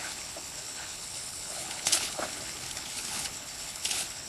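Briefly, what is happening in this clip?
Irregular rustling, scraping and light knocks from hand work among plants and soil, over a steady high-pitched whine.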